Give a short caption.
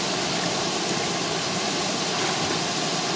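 Steady rushing noise of a small waterfall pouring into a stream pool.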